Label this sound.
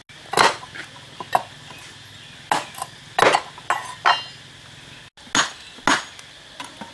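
knocking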